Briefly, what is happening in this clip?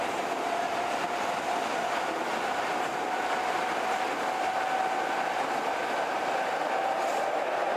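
Kobe Municipal Subway 1000 series car with GTO-VVVF traction equipment running between stations, heard from inside the car.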